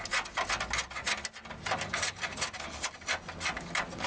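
Socket ratchet clicking in quick, uneven strokes as a 13 mm bolt is undone.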